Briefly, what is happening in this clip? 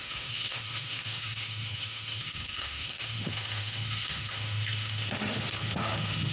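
Plastic parcel wrap and packing tape crinkling and crackling as fingers pick at and peel the tape, over a steady hiss.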